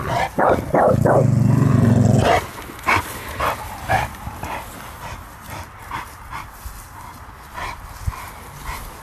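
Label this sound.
dog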